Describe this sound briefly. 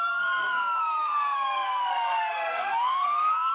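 Several fire truck sirens wailing at once.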